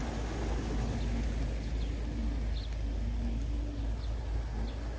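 Steady low rumble of wind on the microphone, with pigeons cooing softly in a string of short rising-and-falling calls.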